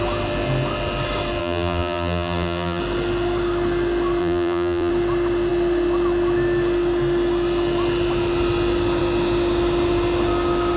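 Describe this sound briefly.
Homemade CNC router milling foam: the spindle runs with a steady hum at one pitch while the 2 mm end mill cuts. Over it, the NEMA 23 stepper motors whine in tones that jump up and down in pitch as the axes move and change direction.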